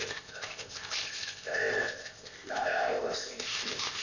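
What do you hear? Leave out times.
A plastic packet of grated parmesan crinkling and rustling in irregular crackles as it is shaken to sprinkle cheese over a tray of biscuits.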